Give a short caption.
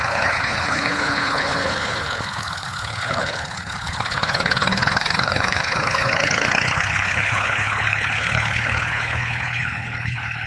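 Belarus tractor's diesel engine running under heavy load, hauling a loaded tipping trailer bogged in deep sand.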